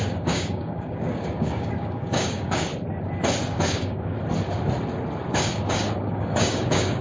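Kalni Express passenger coaches rolling past as the train leaves the station, their wheels clacking over the rail joints in pairs about every second or two, over a steady low hum and rumble.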